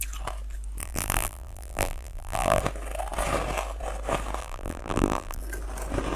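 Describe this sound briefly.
Frosty shaped ice cubes being bitten and chewed, close to a clip-on microphone: a steady run of sharp crunches and crackling bites, over a constant low hum.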